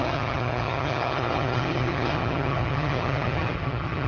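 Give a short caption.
Airbus A330 twin-engine jet airliner on its takeoff run.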